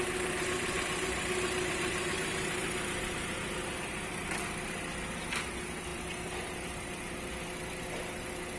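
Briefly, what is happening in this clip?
Hyundai Elantra's freshly overhauled four-cylinder petrol engine idling steadily and smoothly.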